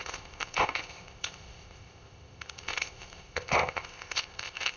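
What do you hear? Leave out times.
Pokémon trading cards handled by hand.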